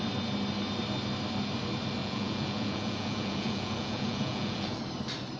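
Beko 6 kg front-loading washing machine on its final spin: the drum motor runs with a steady hum. It starts to ease off near the end, with a few light clicks.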